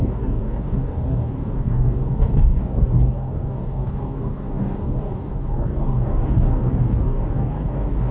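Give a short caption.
Steady low rumble of a car driving at highway speed: tyre, road and engine noise heard from inside the cabin.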